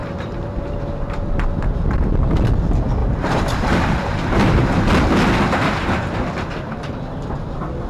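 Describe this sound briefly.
Hidromek 390 excavator's six-cylinder Isuzu diesel working under load, with its steel bucket scraping and knocking through broken rock.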